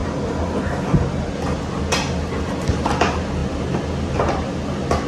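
Steady low room hum with a handful of short, light clicks and knocks scattered through it.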